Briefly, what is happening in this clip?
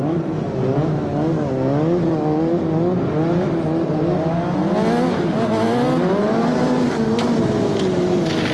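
Sport motorcycle engine revving up and down as the throttle is worked to hold the bike in wheelies.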